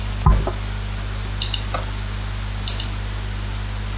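Computer mouse clicking faintly a few times, some as quick double clicks, with one louder low thump about half a second in, over a faint steady low hum.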